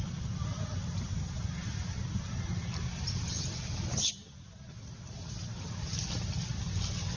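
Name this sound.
insects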